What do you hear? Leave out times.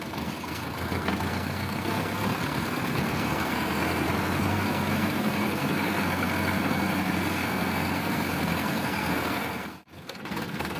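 Sonalika DI 750 tractor's diesel engine running steadily while the tractor is driven, heard from the driver's seat.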